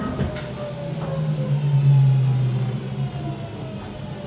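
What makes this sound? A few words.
train motor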